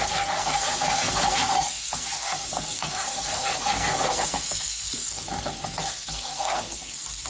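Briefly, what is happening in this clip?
Sliced onion and green chillies sizzling in hot soybean oil in a non-stick frying pan.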